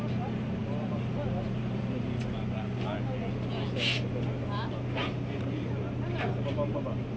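Steady low drone of a sightseeing cruise boat's engine, with indistinct voices talking over it.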